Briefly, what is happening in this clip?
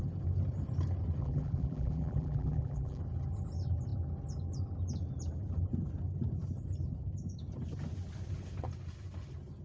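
Low, steady rumble of a car driving slowly, heard from inside the cabin: engine and tyre noise on an uneven dirt road.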